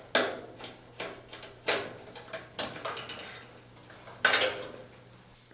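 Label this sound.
nut driver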